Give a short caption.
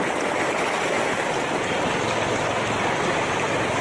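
Shallow river running over rocks and stones, with a steady rush and babble of water that swells and eases gently.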